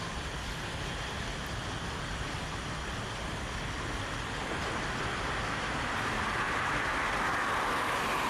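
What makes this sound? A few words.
freight train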